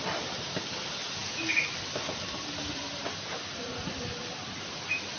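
Strong wind rushing through the trees, a steady hiss.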